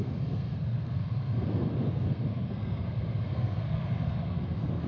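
Boeing 727's jet engines at takeoff power as the airliner climbs away: a loud, steady low rumble.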